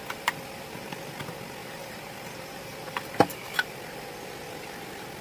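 Scattered sharp clicks and knocks of an old metal electric drill's motor housing being handled as its end cover is worked off, the loudest knock a little past halfway, over a steady background hum.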